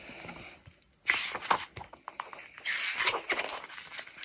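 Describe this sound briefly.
Hardcover picture book being opened and its pages turned: faint paper rustling and sliding in a few short bursts, with some light clicks of the cover and pages.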